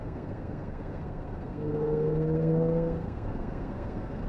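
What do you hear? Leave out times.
Nissan 370Z's V6 with a custom exhaust, heard from inside the cabin while driving.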